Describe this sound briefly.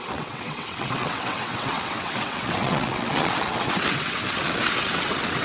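Wind rushing over the phone's microphone on a moving motorbike, with road noise beneath.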